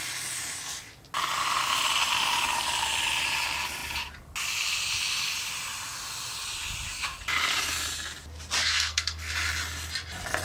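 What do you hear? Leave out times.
Aerosol can of rust-encapsulating internal frame coating spraying through a thin extension wand into a body panel's inner channels.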